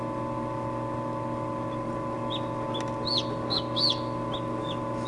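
Newly hatched chicken chick peeping: a run of short, high peeps about two a second, starting about halfway in, over a steady hum.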